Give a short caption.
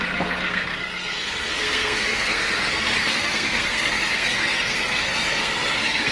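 Band sawmill's drive running steadily, idling without cutting while a teak log is set on the carriage.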